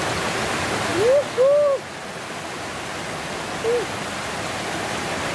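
Shallow stream water rushing steadily over rocks. Cutting through it are two short hoot-like calls that rise and fall in pitch, about a second in, and a third, shorter one about three and a half seconds in.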